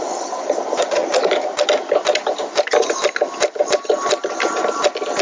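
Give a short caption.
A pneumatic framing nailer driving nails through an OSB gusset into 2x6 truss lumber, heard as a rapid, irregular clatter of sharp clacks because the time-lapse audio is sped up.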